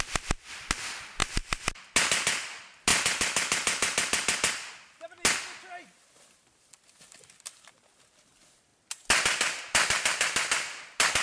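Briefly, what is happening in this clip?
Bren light machine gun converted to fire on gas, shooting repeated bursts of automatic fire: rapid strings of sharp bangs, some short and some longer.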